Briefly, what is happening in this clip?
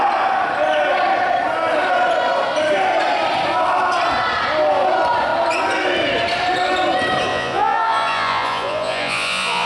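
Live basketball play in a gym: the ball bouncing on the hardwood court, under a steady mix of indistinct voices from players and sideline, echoing in the large hall.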